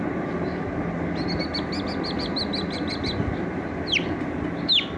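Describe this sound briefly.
Young chick peeping.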